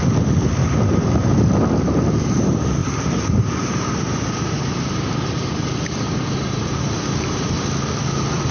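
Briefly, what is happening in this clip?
Steady wind rushing over the microphone and a motorcycle engine running with a low hum, recorded while riding the motorcycle through traffic.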